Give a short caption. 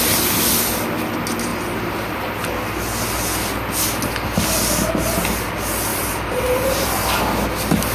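A sheet of paper being folded by hand, fingers rubbing and pressing along the creases, with a few short sharp clicks as the paper is handled.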